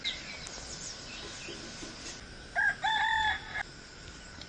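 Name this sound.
rooster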